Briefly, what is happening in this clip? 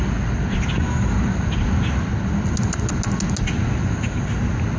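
Outdoor ambience.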